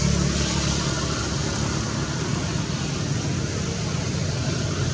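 Steady low rumble with an even hiss over it, level throughout.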